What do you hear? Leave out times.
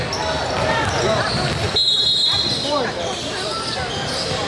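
Basketball game in a large gym: a ball bouncing on the hardwood court, sneakers and chatter from players and spectators echoing throughout.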